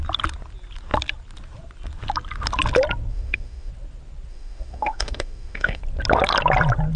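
Water splashing and sloshing close to the camera, with irregular sharp knocks and splashes. A low wavering hum starts near the end.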